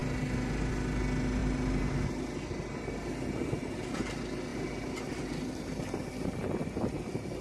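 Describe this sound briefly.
Heavy hydraulic scrapyard machinery working a scrapped car into a car baler.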